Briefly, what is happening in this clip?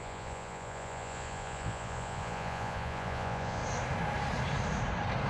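Electric locomotive hauling a long container freight train on approach, the running noise of the train growing steadily louder.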